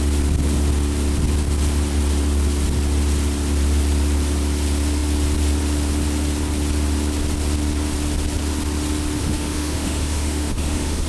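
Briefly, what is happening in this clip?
Jon boat's outboard motor running at a steady speed, a constant loud hum, with wind noise on the microphone.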